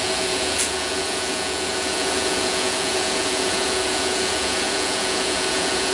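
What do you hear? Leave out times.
TIG welding arc running on the seam of a sheet-metal egg-shaped fuel tank: a steady hiss with a constant hum, and a few faint clicks along the way.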